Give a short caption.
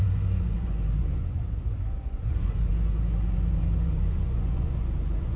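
Chevy Silverado 1500 engine starting.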